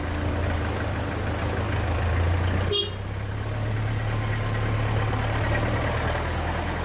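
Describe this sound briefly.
Car engine running at low speed, heard from inside the cabin as a steady low drone.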